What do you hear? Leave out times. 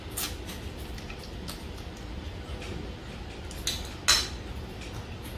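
Chopsticks clicking and scraping against a stainless steel bowl while picking up food, with chewing between.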